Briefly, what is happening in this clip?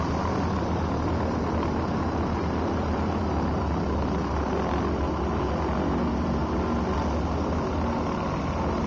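North American T-6 Texan aircraft taxiing past, their Pratt & Whitney R-1340 radial engines running loud and steady with propellers turning.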